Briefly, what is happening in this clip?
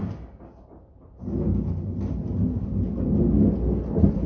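Heavy wooden slab scraping over the boards and floor beneath it as it is levered up on end.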